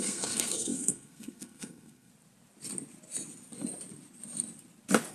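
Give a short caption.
Dried tingui seed-pod husks and sticks being handled and fitted together.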